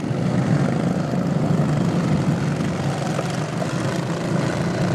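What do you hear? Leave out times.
Several racing lawn tractor engines running hard together as the pack laps a dirt track.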